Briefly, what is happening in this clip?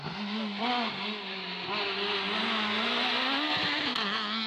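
Rally car engine working through a tight hairpin: the revs rise and fall several times in quick pulses as the driver works the throttle.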